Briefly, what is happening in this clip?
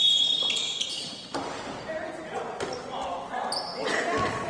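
Basketball game sounds, with players' voices, ball bounces and short high squeaks on a hardwood court.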